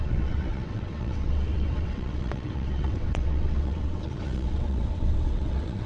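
Low, steady rumble of a car's engine and body heard inside the cabin, with a single sharp click a little over three seconds in.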